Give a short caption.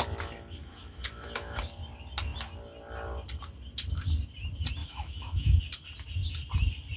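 Close-up chewing of a small sour green fruit: irregular crisp clicks and mouth smacks, over a faint steady insect drone and low wind rumble on the microphone.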